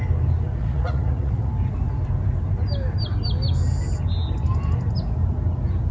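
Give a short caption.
Wild birds calling over a steady low rumble.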